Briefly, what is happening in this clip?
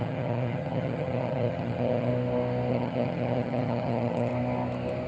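Motorboat engine running steadily, a loud, even drone that holds one pitch.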